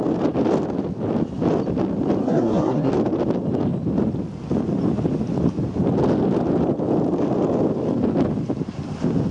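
Wind blowing across the camera's microphone: a loud, steady noise that rises and falls in gusts.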